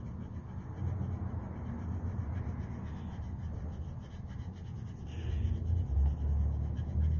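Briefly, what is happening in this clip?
Wax crayon rubbing back and forth on paper as a drawing is coloured in.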